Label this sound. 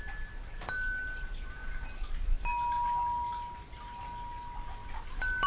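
wind chime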